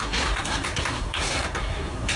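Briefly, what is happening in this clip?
Typing: a run of quick, irregular key clicks and taps.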